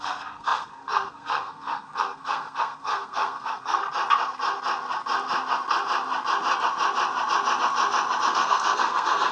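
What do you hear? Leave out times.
Loksound 5 DCC sound decoder playing the Wheeltappers Bulleid Battle of Britain steam sound file through a small bass-enhanced speaker in a Hornby OO model locomotive.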